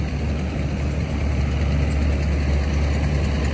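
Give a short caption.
Drone of an aircraft engine passing overhead.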